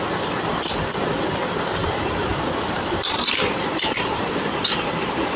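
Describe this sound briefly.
Scattered short clicks and scratches of hands and a tool working air-dry clay close to the microphone.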